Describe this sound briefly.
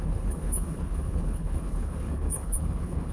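A marker writing on a glass lightboard, heard as a few brief, faint, high squeaks in small pairs over a steady low hum.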